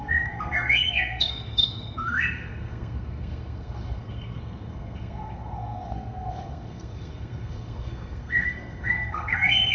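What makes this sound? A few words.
songbird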